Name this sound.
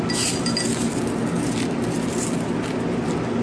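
glass bowl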